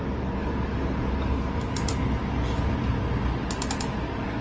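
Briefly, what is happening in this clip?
Computer mouse clicking in small clusters over a faint low hum.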